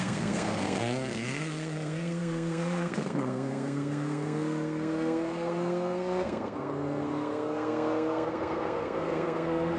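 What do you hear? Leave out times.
Rally car engine at full throttle on a gravel stage, its pitch climbing and dropping back at two upshifts. After a cut, a Subaru Impreza's flat-four rises and falls in pitch as the car slides through a turn.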